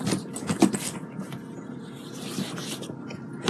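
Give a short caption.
Cats scuffling and wrestling in a soft fabric pet carrier.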